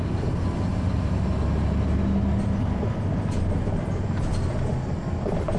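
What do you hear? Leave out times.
Interior sound of a NABI 40-SFW transit bus, its rear-mounted Caterpillar C13 ACERT diesel and ZF Ecomat automatic transmission heard from the back seat: a steady loud drone that swells and falls off a few times, with a few sharp clicks and knocks.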